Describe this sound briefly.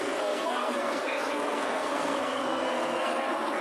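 A pack of motorcycle-engined dwarf race cars at racing speed. Many high-revving engines overlap, their pitch rising and falling as the cars accelerate and lap the oval.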